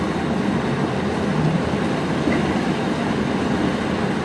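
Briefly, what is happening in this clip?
Steady rain falling on rooftops outside a window, an even, unbroken hiss.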